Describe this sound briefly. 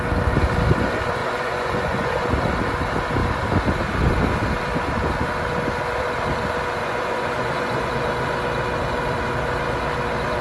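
Scania R144-530 truck's 14-litre V8 diesel idling steadily, with several even humming tones over the engine note.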